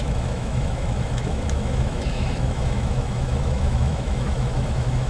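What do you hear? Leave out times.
Steady low rumble inside the cockpit of a Boeing 727-100F freighter, its three Pratt & Whitney JT8D engines at idle as it taxis onto the runway, with a faint high whine over it.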